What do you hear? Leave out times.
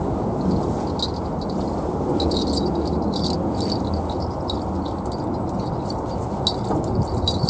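Outdoor background: a steady low rumble, with scattered faint, high clicks and tinkles.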